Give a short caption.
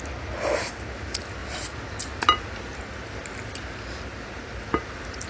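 Close-up eating sounds of a bowl of beef meatball soup with noodles: wet chewing and mouth noises, with a few sharp clicks of wooden utensils against the bowl.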